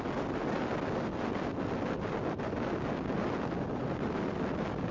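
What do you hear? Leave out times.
Steady rush of wind buffeting the microphone held out of a moving Rhaetian Railway train's window, mixed with the train's running noise.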